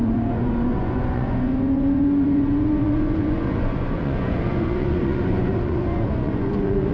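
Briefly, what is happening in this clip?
Lotus Exige 350 Sport's supercharged 3.5-litre V6 at full throttle, heard from inside the cabin. Its pitch climbs and drops back repeatedly as it accelerates and is shifted through the gears.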